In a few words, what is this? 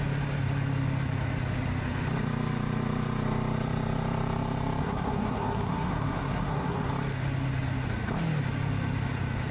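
motorcycle engine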